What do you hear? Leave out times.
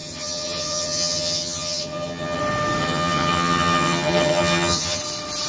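CNC router cutting a melamine sheet.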